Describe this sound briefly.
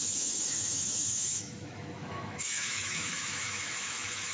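Wheel hub production-line machinery running: a low rumble with a faint steady hum.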